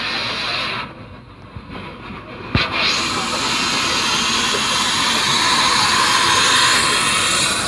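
Narrow-gauge steam locomotive hissing steam: a loud, steady hiss that dies down for a moment about a second in, then swells again after a single sharp click and is loudest near the end.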